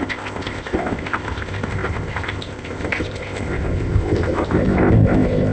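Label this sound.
boiling water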